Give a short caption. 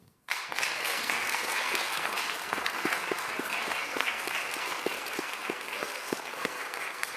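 Audience applauding.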